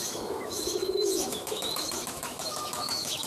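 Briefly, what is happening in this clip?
Pigeons cooing softly, with small birds chirping.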